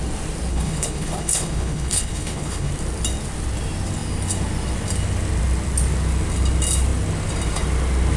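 Light clicks and clinks of cookware being handled, about eight scattered through the stretch, over a low steady hum.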